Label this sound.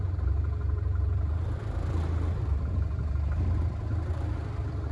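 truck engine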